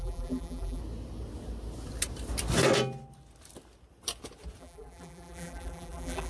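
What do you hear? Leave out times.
Knocks and clicks of hand work on a Mercedes Sprinter 313 manual gearbox, as a plug is taken out of the casing and the hole wiped with a paper towel.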